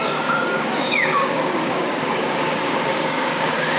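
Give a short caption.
Outdoor ambience.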